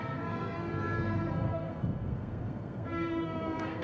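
Horns sounding long held blasts, one from the start to about halfway and a shorter one near the end, over a steady low rumble.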